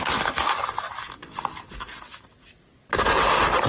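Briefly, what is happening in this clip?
A cardboard mailer box being handled and slid on a table, with clicks and scrapes.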